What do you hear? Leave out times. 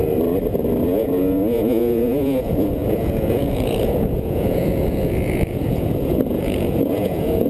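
Motocross bike engine at race pace, its pitch climbing and dropping again and again as the rider works the throttle and shifts gears through the corners and straights.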